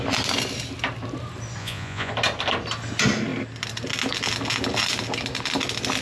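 Water boiling hard in a wok with slabs of pork belly in it, bubbling and popping in irregular crackles over a steady low hum: the pork belly being parboiled before deep-frying. A single sharp knock about three seconds in.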